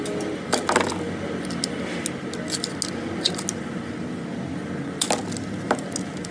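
Utility knife blade cutting into a painted bar of soap: crisp clicks and cracks as the blade breaks through, the loudest about half a second in and again about five seconds in, with fainter ticks between.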